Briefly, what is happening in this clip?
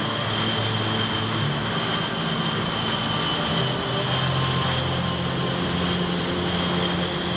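Blue Angels F/A-18 Hornet jet engines running steadily at low power, with a constant high whine over a rumbling roar and no fly-by rise or fall.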